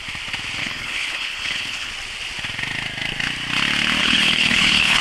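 Quad bike engine revving hard as it pulls through mud, getting louder over the last second and a half.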